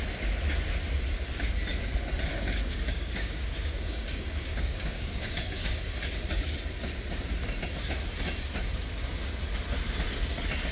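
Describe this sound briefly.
Freight cars of a Norfolk Southern mixed freight train (tank cars, covered hoppers, boxcars) rolling past.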